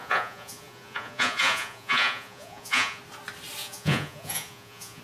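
Long metal bolts being pushed through the holes of an HDPE plastic soap mold, giving about six separate clicks and knocks of metal on plastic, the loudest a little over a second in.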